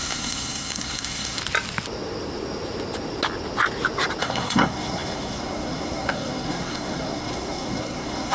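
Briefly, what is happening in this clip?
Scattered light clicks, clinks and knocks of tableware being handled and set down.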